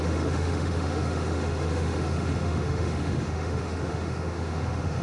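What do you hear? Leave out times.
Caterpillar 120K motor grader's diesel engine running steadily under load as the machine grades a gravel road, with a continuous gritty noise of gravel and dirt being worked.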